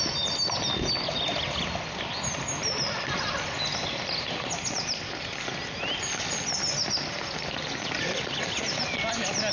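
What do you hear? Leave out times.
Footsteps of many marathon runners on a paved road littered with plastic drink cups, a steady run of footfalls.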